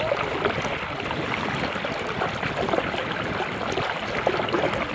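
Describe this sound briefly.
Steady rushing, trickling water noise with fine crackling.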